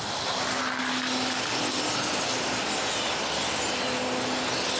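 Dense, continuous chatter of thousands of European starlings massed in the trees, a steady wash of many overlapping chirps.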